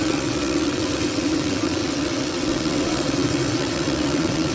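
Chicken deep-frying in a large wok over a gas burner: a steady low drone from the burner under the even hiss of bubbling oil.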